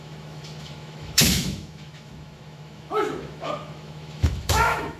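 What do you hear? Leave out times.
Kendo sparring.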